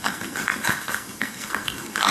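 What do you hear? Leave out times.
Plastic wiring connectors and a rubber grommet being handled and pushed together: faint scattered clicks, rubbing and crinkling.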